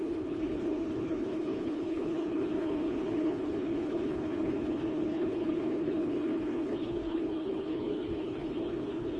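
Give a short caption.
Self-service car-wash vacuum running continuously, a steady rushing drone with a strong hum, as its hose sucks up dirt from a car's trunk and footwell.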